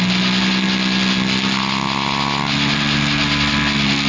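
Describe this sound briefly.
Sport motorcycle engine heard from onboard, running hard at high revs as the bike accelerates down a straight, its note rising slowly.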